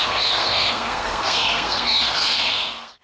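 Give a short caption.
Birds chirping: many short, quickly falling high chirps repeating over a faint outdoor hiss.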